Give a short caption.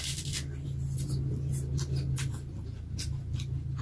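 Close-up eating sounds: crunching bites into a whole raw apple and crisp chewing.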